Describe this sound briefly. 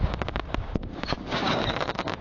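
Brothers Pyrotechnics Ultimate Battle of Colours 12-shot firework cake firing.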